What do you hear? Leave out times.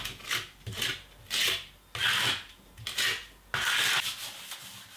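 Steel plastering trowel spreading and scraping bonding plaster onto a wall.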